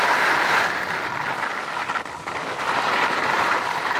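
HEAD skis sliding and scraping over a hard-frozen, icy piste: a steady scraping hiss that eases about halfway through and swells again.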